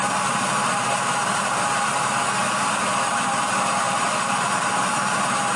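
Electric countertop blender motor running at a steady speed, liquefying okra in water: a constant whine over an even rushing whir.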